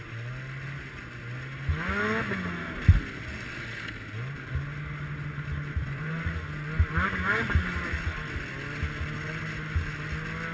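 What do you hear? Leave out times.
Ski-Doo Summit X snowmobile's two-stroke engine running on a snowy trail, its pitch rising and falling with the throttle.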